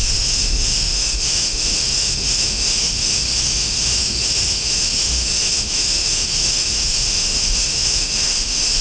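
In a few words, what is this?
cicada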